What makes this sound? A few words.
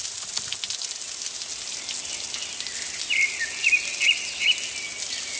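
bird chirps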